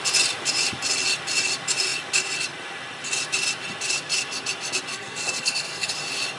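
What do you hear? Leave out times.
Wood lathe roughing a spinning square wooden blank into a round.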